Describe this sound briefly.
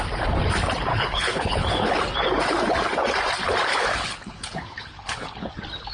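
Bicycle and its two-wheeled camper trailer wading through a shallow stream, with water splashing and sloshing around the wheels in uneven bursts.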